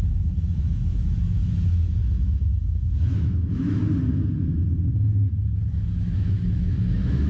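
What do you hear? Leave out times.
Offshore powerboat V8 engines running.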